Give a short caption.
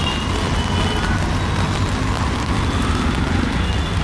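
Wet city street ambience: a steady rumble of traffic and tyres on the wet road.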